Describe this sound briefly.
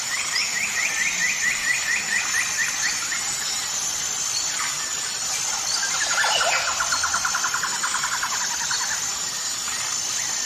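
Birds singing over a steady high hiss.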